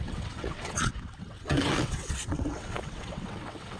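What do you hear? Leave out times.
Wind buffeting the microphone and water slapping against a kayak hull.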